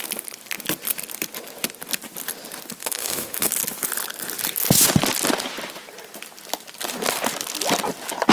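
Plastic shrink-wrap on a DVD case being picked at with fingernails, torn and crinkled: scattered crackles and small tearing rustles, loudest about four and a half seconds in.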